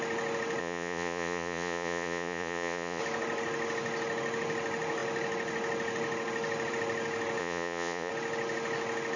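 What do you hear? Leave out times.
Baosuo YD-PL600S toilet roll rewinder line running: a steady machine hum of motors and rollers with several held tones.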